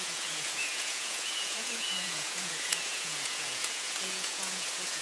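Steady rain hissing, with one sharper tick about three seconds in. A faint, low voice of looped subliminal affirmations is mixed in beneath the rain.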